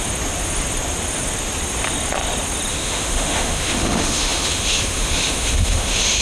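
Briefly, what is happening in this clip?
Wind rumbling on the microphone, with a handful of scattered small knocks and clicks, the sounds of fly rod and line being handled.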